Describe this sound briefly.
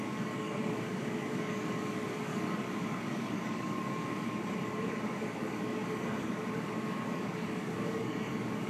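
Edmonton LRT light-rail car running at speed, heard from inside the passenger cabin: a steady rumble of wheels on rails with a faint whine held at a constant pitch.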